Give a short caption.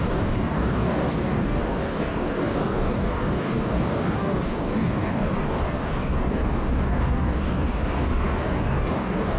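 A steady low rumble of distant ocean surf.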